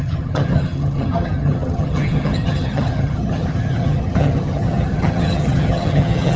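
The narrow-gauge steam tank engine Dolgoch and its wooden coaches roll slowly past. There is a steady low rumble with irregular clanks and clicks from the wheels on the track.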